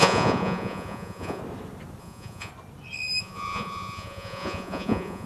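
Kicked refrigerator freight car slamming into standing cars and coupling with a loud bang. A second knock and a rattling rumble follow as the hard impact is taken up by the cars' draft gear. About three to four seconds in come several short, high metallic squeals.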